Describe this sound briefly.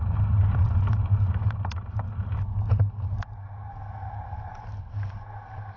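Wind buffeting the microphone of a mountain biker's action camera while riding, a heavy steady rumble with rolling noise.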